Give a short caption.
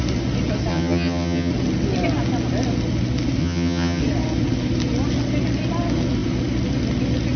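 Steady low drone from the hibachi grill's ventilation, with a constant murmur of voices from the surrounding tables.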